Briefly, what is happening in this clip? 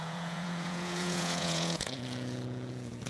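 Rally car engines at full throttle: a car accelerating hard.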